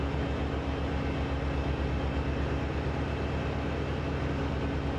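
Heavy engine idling steadily, with a low, even throb of about nine beats a second.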